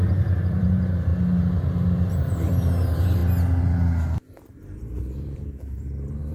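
Diesel engine of a motor grader running steadily under load as it pushes soil with its blade. It cuts off abruptly a little over halfway through, and a quieter engine sound with a slowly wavering pitch follows.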